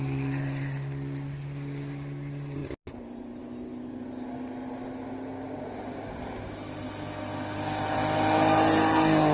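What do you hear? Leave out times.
Rally cars passing one after another at speed, each engine swelling in and fading away at high revs, its pitch stepping with quick gear changes. Between the first two passes there is a stretch of irregular crackling.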